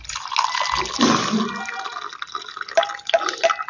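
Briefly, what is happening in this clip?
Hot milky chai poured from a pan through a plastic tea strainer into glass tumblers.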